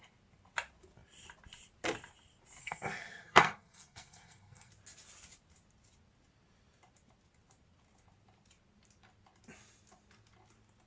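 Scattered clicks and knocks of hard plastic parts handled as a large tyre and wheel is fitted onto an RC truggy's hub, the loudest knock a little under three and a half seconds in, then only faint ticks.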